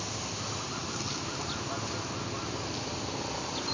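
Steady outdoor street noise: traffic hum and wind on the microphone, with faint distant voices.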